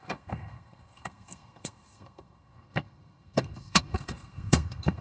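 Plastic dashboard trim panels of a Honda Element being pressed into place by hand: a scattered series of sharp clicks and knocks as the panel's retaining clips snap in, the loudest near the end.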